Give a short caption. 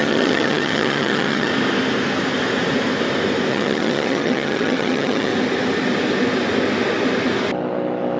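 Propeller-driven military drone engines running on the ground, in several cut-together clips. First a dense, hissy engine noise.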